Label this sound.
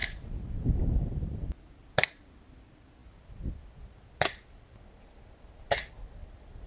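air pistol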